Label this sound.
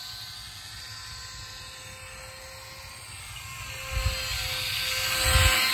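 RC airplane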